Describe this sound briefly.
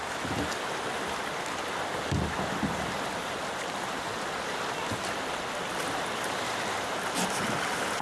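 Steady rush of flowing river water, with several short splashes and knocks as a slalom canoe is capsized and rolled back upright with a paddle.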